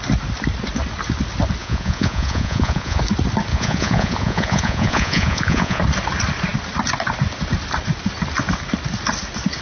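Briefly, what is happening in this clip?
Hoofbeats of several ridden horses walking on a grass and dirt trail.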